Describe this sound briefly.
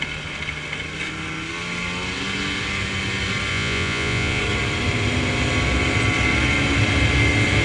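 Snowmobile engine pulling away from low speed.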